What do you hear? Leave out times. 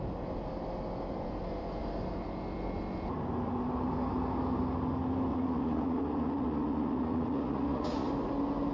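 Kawasaki Ninja 250 engine under way.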